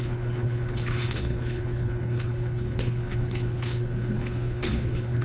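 Poker chips clicking against one another as they are handled at the table: scattered sharp clicks, a few bunched together about a second in, over a low steady room hum.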